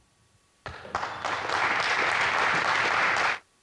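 Audience applauding after a talk, starting about a second in and quickly building to a full round of clapping, which breaks off suddenly near the end.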